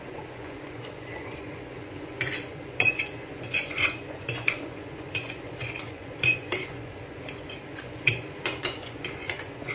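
Metal fork and spoon scraping and clinking against a plate while the last of the spaghetti is gathered up. The clinks are short and irregular, sparse at first and more frequent from about two seconds in.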